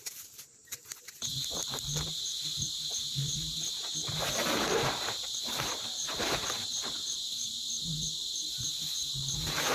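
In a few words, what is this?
insects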